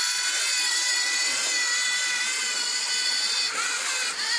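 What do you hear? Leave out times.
Geared servo motors of a LEGO Mindstorms NXT line-following robot whining as it drives along a line, the pitch wavering up and down as the motors speed up and slow to steer.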